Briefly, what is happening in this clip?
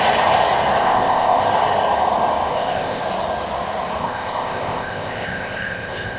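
V/Line VLocity diesel multiple unit pulling away, its engine and wheel noise fading steadily as it draws off into the distance.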